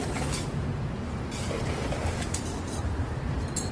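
Steady low rumble of street traffic and market bustle, with a few short metallic clinks from glasses, spoons and a cocktail shaker being handled at a drinks counter.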